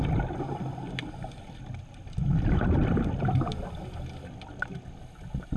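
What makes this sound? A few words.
underwater water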